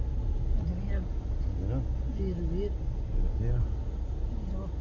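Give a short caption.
Car driving on a gravel dirt road, its engine and tyre rumble heard from inside the cabin.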